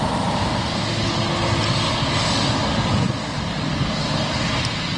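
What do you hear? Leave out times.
Claas Lexion 630 combine harvester running steadily while harvesting wheat: a continuous engine drone and machinery hum, with a thin high whine over it.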